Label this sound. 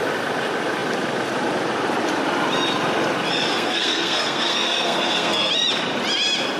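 animal calls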